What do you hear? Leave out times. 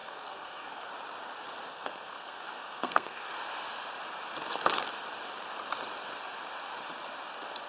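Light rain falling steadily as a soft hiss, with scattered sharp taps and knocks.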